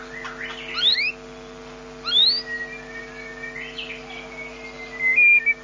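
Bornean white-rumped shama singing clear whistled phrases. Sharp rising notes come about one and two and a half seconds in, and a loud high note near the end, over a faint steady hum.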